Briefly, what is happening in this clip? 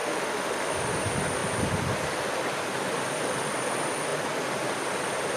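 Stream water running, a steady rushing hiss.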